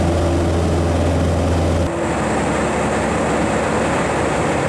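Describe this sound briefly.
Robin DR500 light aircraft in flight: steady engine drone mixed with rushing airflow, heard from on board.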